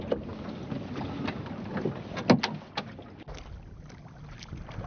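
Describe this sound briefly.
Water washing along the hull of a small wooden sailing dinghy, with wind on the microphone.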